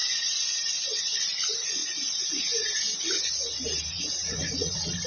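Water hitting hot oil in a kadhai with mustard seeds, sesame seeds, green chillies and curry leaves, sizzling with a loud, steady, high hiss.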